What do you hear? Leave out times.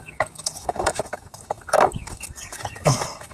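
Irregular clicks, taps and knocks of plastic air-intake parts being handled and fitted: the air filter element and intake duct going back in place.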